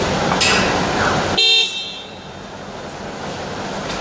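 A short vehicle horn honk about one and a half seconds in, over steady street background noise.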